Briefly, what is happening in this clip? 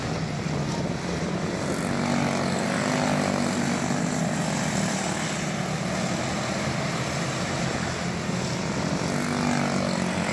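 A pack of quarter-midget race cars with Briggs & Stratton Animal single-cylinder four-stroke engines running at racing speed. The buzzing engine notes rise and fall over and over as the cars work through the turns and pass by.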